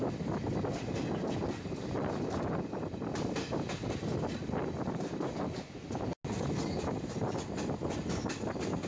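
Godavari Express passenger train running, heard from on board, with a continuous dense clatter of wheels on the rails. The sound drops out for an instant about six and a half seconds in.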